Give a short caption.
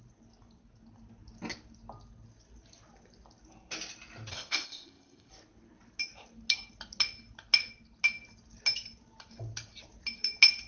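Kitchenware clinking while sugar syrup is stirred in a stainless steel saucepan with a wooden spoon and cream of tartar is tapped in.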